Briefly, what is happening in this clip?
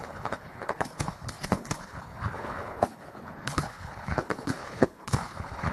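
Aerial fireworks bursting in quick, irregular succession, sharp bangs following one another with a constant crackle between them.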